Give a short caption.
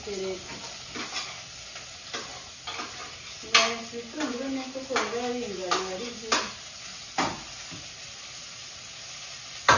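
Food frying in a pot on a gas stove, a steady sizzle, broken by several sharp clicks and knocks of kitchen utensils against the pot and plate.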